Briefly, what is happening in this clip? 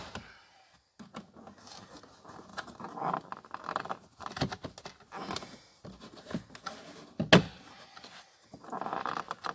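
Plastic rear pillar trim panel of a BMW E39 being pulled off by hand.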